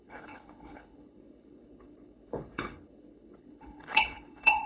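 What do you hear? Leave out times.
A kitchen utensil knocking and clinking against a glass casserole dish and a frying pan as fried potato pancakes are moved into the dish. There are about seven separate knocks.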